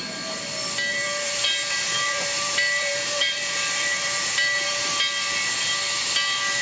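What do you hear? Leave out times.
A narrow-gauge steam freight train rolling past, its cars rumbling and clicking over the rail joints.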